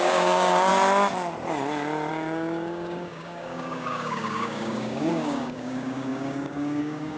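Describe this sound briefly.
Rally cars' engines revving hard through a tyre chicane, the pitch climbing through the gears and dropping again several times.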